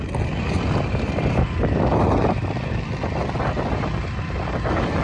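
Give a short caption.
Wind buffeting the microphone, with the low rumble of a moving two-wheeler underneath.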